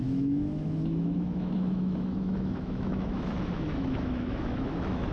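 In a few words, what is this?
jet ski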